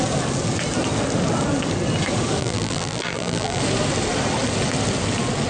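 Mutton ribs sizzling on a flat griddle, a steady frying hiss, with a few sharp clicks; the loudest click comes about two and a half seconds in.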